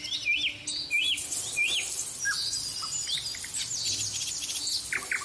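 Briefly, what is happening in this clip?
Small birds chirping, with short rising and falling calls and rapid trills.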